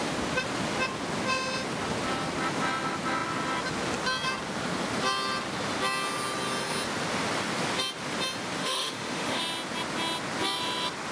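Harmonica played in a run of short and held chords, the notes changing every second or so, over a steady rushing background noise.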